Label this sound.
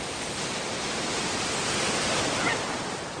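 ocean waves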